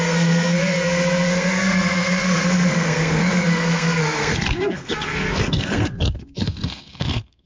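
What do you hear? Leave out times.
FPV quadcopter's motors and propellers spinning at a steady throttle: a loud whine over a strong low hum that cuts in suddenly.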